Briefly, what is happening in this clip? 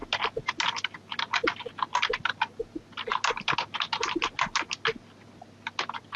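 Typing on a computer keyboard.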